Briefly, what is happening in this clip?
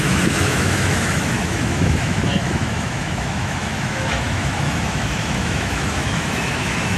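Steady outdoor traffic noise with low indistinct voices of people talking.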